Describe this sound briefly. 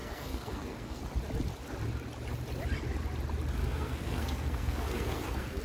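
Small lake waves lapping and splashing against shoreline rocks.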